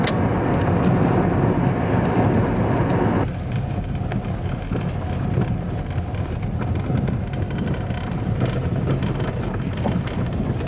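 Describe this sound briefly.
Car driving on a gravel dirt road, heard from inside the cabin: a steady rumble of engine and tyre noise.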